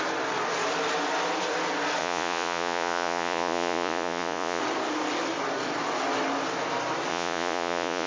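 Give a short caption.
A field of 360 winged sprint cars racing, their V8 engines running together at high revs in a loud, steady mix.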